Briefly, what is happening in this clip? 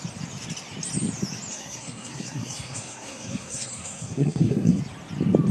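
A large flock of small birds perched on power lines, chattering with many overlapping high chirps throughout.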